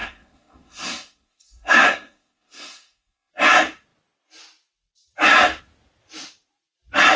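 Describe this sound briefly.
A man breathing hard with the effort of repeated back extensions.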